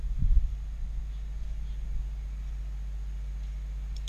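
Steady low electrical hum with a faint hiss: background noise on the microphone, with a brief low bump about half a second in.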